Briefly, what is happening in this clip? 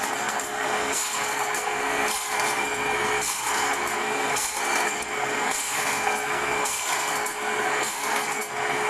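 Automatic band saw blade sharpening machine running: its grinding wheel dips onto each tooth in turn as the blade is stepped along, giving an evenly repeating rhythm of grinding strokes over the steady motor.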